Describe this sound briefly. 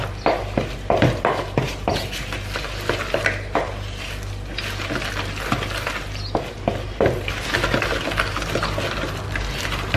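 Wooden spoon stirring a thick flour-and-vegetable batter in a plastic mixing bowl, with irregular knocks and scrapes against the bowl.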